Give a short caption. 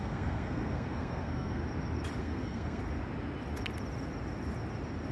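Steady low rumbling background noise with a few faint clicks, no distinct machine or engine rhythm standing out.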